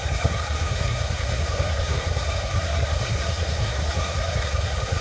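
Side-by-side UTV engine idling while parked, a loud, steady low rumble.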